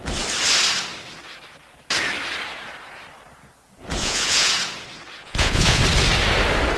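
Explosions: four heavy blasts about two seconds apart, each dying away over a second or so. The last is the loudest and runs on in a long low rumble.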